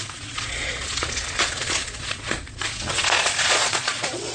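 Clear plastic bubble wrap crinkling as it is peeled off a hatching egg by hand, with a few sharp crackles among the rustling.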